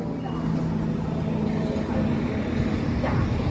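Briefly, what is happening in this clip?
Street traffic.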